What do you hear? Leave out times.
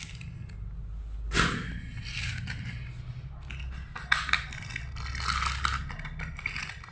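Aluminium foil crinkling and crackling as it is crumpled and peeled open by hand, with irregular sharp crackles throughout.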